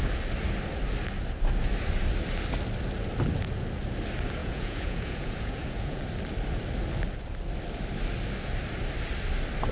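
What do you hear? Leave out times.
Steady rushing noise of a car driving through heavy rain: rain on the car's roof and windshield and tyres on the wet road, with a few faint ticks of drops.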